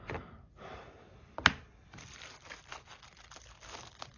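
Clear plastic bag crinkling as it is handled and pulled open. About one and a half seconds in there is a single sharp click, a small metal tool set down on the tray.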